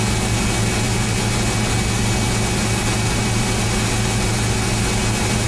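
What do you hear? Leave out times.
Steady, unchanging hiss with a strong low hum and a few thin high steady tones: electrical noise picked up by the recording's microphone input.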